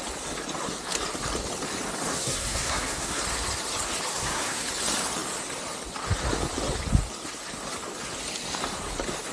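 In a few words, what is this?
skis on snow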